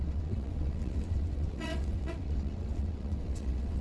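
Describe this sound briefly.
Steady low rumble of an intercity bus heard from inside the cabin while it drives along a highway.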